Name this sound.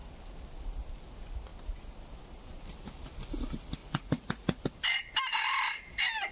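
rooster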